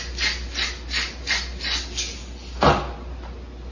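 Salt being shaken from a salt shaker into a bowl, in a run of quick shakes at about three a second that stop a little past halfway. A single sharp knock follows.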